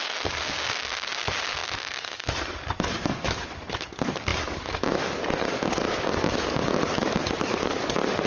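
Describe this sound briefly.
Firework shells bursting overhead in quick succession.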